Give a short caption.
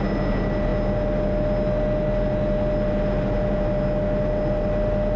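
Steady cabin noise of an MD500E turbine helicopter in cruise flight: a constant whine over an even low rotor and engine hum, unchanging throughout.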